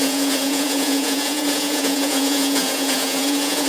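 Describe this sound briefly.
Cuisinart DBM-8 electric burr grinder grinding coffee beans on a fine setting.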